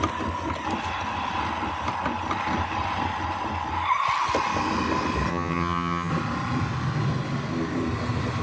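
Battery-powered toy trucks running across a wooden floor: a steady high motor whine with a rolling rattle, a little louder about four seconds in.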